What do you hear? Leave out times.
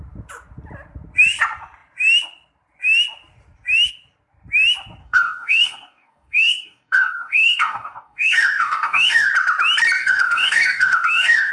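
A partridge (desi teetar) calling.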